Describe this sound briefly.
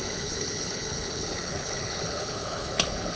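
Puff puff balls deep-frying in hot oil in a metal pan, a steady sizzle.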